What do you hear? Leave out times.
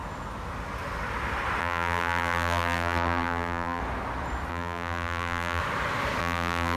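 Road traffic: cars passing one after another, each swelling and fading.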